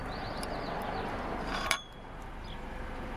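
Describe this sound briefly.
Sharp metallic clinks of chain-link fence hardware on a galvanized steel post.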